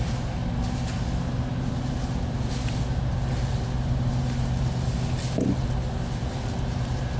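Steady low electrical hum under small handling noises as a Caddx Vista video transmitter's bottom board is worked loose with a small tool. There is a faint click about three seconds in and a short knock a little over five seconds in.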